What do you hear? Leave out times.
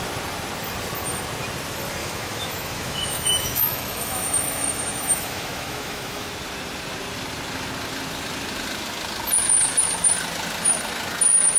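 Heavy vehicles, a bus and light trucks, working their diesel engines hard through a steep mountain hairpin close by, with steady engine and tyre noise.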